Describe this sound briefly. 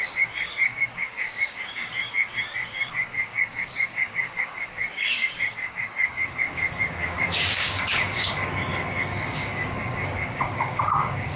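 Recorded Australian bush ambience.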